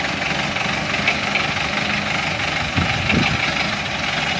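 Light truck's engine running steadily, with a brief low swell about three seconds in and a sharp click a little over a second in.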